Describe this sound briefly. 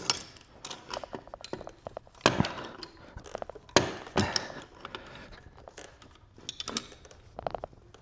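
Irregular metallic clicks, clinks and knocks of a furnace gas valve and threaded black-iron gas pipe fittings being handled and screwed together by hand, with an occasional heavier thunk as parts or tools are set down.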